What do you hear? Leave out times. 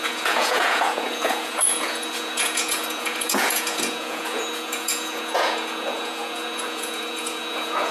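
Scattered metal clinks and taps from hand tools and bolts on the Roxor's Dana 44-type differential as the bearing caps are fitted, over a steady hum.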